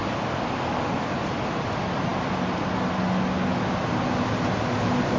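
Steady hiss of road traffic, with a low engine hum coming in about halfway through.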